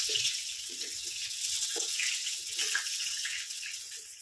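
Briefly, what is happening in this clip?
Pomfret pieces shallow-frying in oil in a nonstick pan: a steady hissing sizzle, with light taps and scrapes of a wooden spatula as the fried fish is lifted out.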